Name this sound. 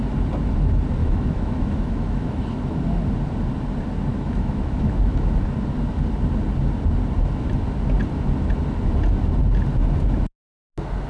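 car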